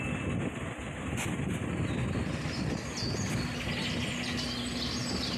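An engine running with a low rumble, with a steady hum coming in a little past halfway.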